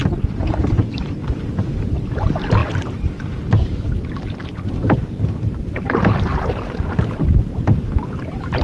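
Water lapping and splashing around a small fishing boat, with irregular knocks and bumps against the hull.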